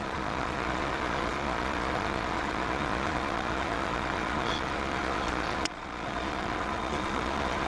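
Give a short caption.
Steady drone of an idling vehicle engine.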